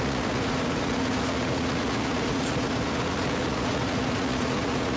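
A fishing trawler's engine running steadily while the boat tows its trawl, heard inside the wheelhouse as an unchanging drone with a low hum over a steady hiss.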